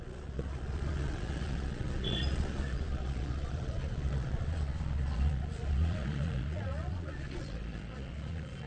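Busy street ambience: indistinct chatter of passers-by over a steady low rumble of motor traffic.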